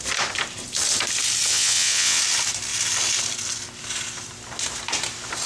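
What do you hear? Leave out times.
Blue painter's tape being peeled off a freshly painted wall, a ripping, crinkling noise.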